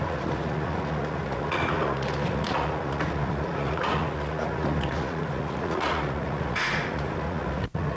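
Sawmill interior: a steady machine hum with five sharp knocks and clanks as a log on the saw carriage is handled. The sound cuts out briefly near the end.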